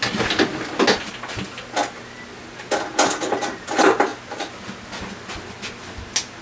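Irregular small clicks, taps and clinks of a screwdriver working at the control board inside an opened Brother PR620 embroidery machine, busiest about three to four seconds in.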